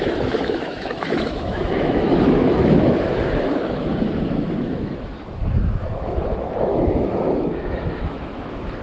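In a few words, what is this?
ocean surf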